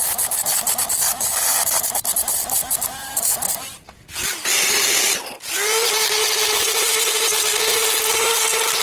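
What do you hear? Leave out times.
Small handheld power tool cutting through battery cell busbars: a loud hiss with a steady motor whine.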